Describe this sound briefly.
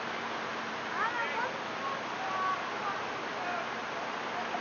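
Steady outdoor background noise, a continuous rushing hiss, with scattered bird chirps.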